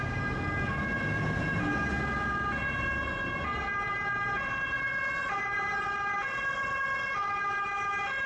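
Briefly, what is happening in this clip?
Ambulance siren sounding a two-tone hi-lo pattern, switching steadily back and forth between two notes.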